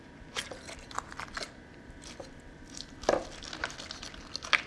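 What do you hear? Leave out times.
Carving knife cutting a roast chicken's leg away from the body at the joint: faint, scattered clicks and crackles as the blade works through skin, meat and joint.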